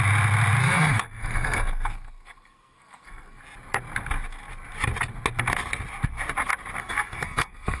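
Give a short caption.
A small two-stroke RC buggy engine running close by at a steady idle.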